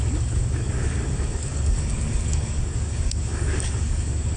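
Steady low rumble of wind buffeting the microphone, with one sharp click about three seconds in.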